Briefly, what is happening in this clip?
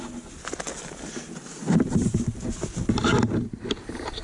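A few sharp clicks and knocks from hands working at a trail camera.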